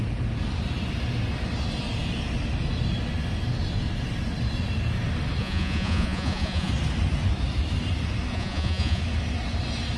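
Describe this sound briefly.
A double-stack intermodal freight train rolling past on the near track.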